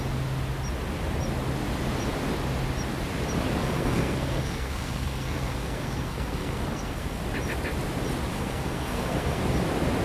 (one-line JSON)
{"title": "湖井頭, Lieyu Township - Birds singing and waves", "date": "2014-11-04 10:03:00", "description": "At the beach, Sound of the waves, Birds singing\nZoom H2n MS +XY", "latitude": "24.44", "longitude": "118.23", "timezone": "Asia/Shanghai"}